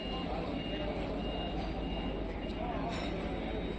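Station platform sound of a standing multiple-unit train: a steady low rumble with faint voices of people in the background.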